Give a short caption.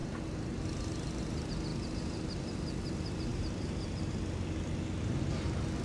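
Steady low hum of heavy engines running.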